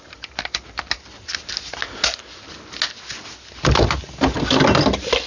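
Hard plastic power plugs clicking and knocking as they are handled and set down: scattered sharp clicks, a louder knock a little past two seconds in, then a burst of clattering as plugs and cables are shifted around four seconds in.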